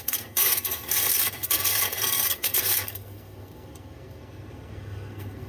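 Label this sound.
welder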